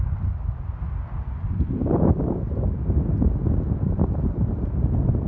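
Wind buffeting the microphone while riding a BMX bike, a rumbling rush that grows louder about one and a half seconds in.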